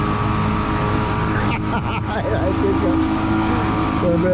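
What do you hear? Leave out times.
Outboard motor running at speed as a bass boat circles close alongside, a steady drone with water rushing from its wake.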